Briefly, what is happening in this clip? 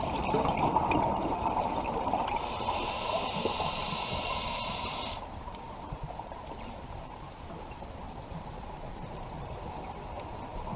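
Scuba diver breathing through a regulator underwater.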